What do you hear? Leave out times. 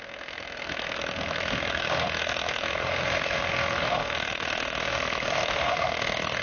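1941 Caterpillar D2 crawler tractor's four-cylinder diesel engine running steadily while pulling a two-bottom plow.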